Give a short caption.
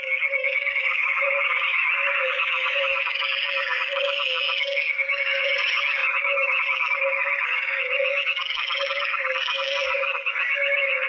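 A dense chorus of many frogs croaking, their finely pulsed calls overlapping without a break.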